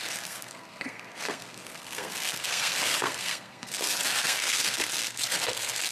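Clear plastic bag crinkling and rustling as hands pull it off a pair of roller skates. It is quieter at first and louder and busier from about halfway through, with scattered sharp crackles.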